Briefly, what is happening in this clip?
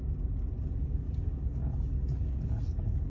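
Steady low rumble of a Mitsubishi car's engine and tyres, heard from inside the cabin as it moves slowly.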